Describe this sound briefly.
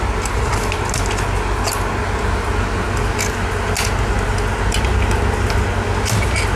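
Scattered small metallic clicks and taps of a screwdriver working the screws and cover of a laptop's hard-drive bay.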